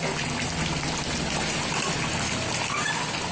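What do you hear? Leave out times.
Chicken curry gravy boiling steadily in a wide metal pan, a continuous bubbling, while a metal ladle stirs it, clicking against the pan a few times.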